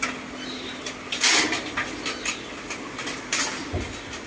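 Clatter of a clear plastic tub being handled and knocked about on a tiled floor by a pet macaque: scattered light clicks, with a louder scraping rattle about one and a half seconds in and a smaller one near the end.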